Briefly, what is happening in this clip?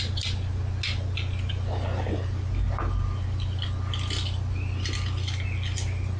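Hand rummaging in a fabric backpack pocket: scattered light clicks and rustles.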